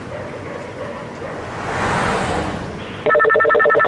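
A telephone ringing over a phone line, heard as a loud rapid warbling ring of about one second that starts near the end, as a 911 call connects. Before it there is a low hiss and a soft whooshing swell.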